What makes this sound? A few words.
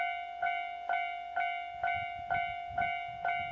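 crossing bell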